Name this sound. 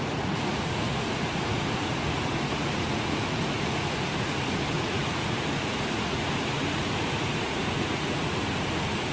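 spillway water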